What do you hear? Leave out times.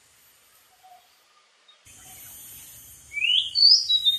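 Oriental magpie-robin singing.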